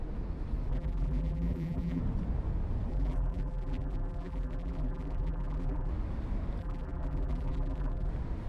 George St, Reading, UK - Walk across Caversham Weir to Reading Bridge
A saunter across Caversham weir and lock, then along the towpath and ending on Reading Bridge (location marked on map). Recorded using a spaced pair of Sennheiser 8020s and a SD MixPre6.
18 September, 12:35